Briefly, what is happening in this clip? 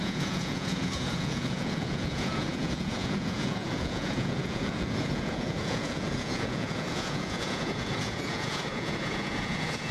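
Mixed freight train behind a Class 189 electric locomotive passing close: wagons' wheels rolling steadily over the rails with clickety-clack from the joints and faint high wheel squeal.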